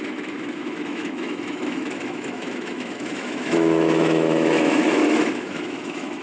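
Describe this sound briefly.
Electric chaff cutter (motor- and belt-driven grass and straw cutting machine) running steadily.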